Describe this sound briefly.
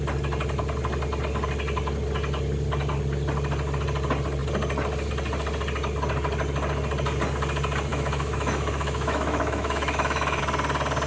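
Truck-mounted borewell rig drilling rock with a down-the-hole air hammer: rapid, steady hammering over the drone of the rig's engine and air compressor, while water and rock cuttings are blown out of the hole.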